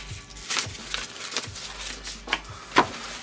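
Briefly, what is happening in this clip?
Sandpaper sheets rustling and being shuffled by hand on a wooden workbench, with frequent sharp clicks and taps as small items are handled and set down.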